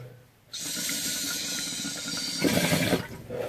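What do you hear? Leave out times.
Water bubbling in a glass beaker bong as smoke is pulled through its four-slit downstem on an inhale, in several pulls separated by short breaks.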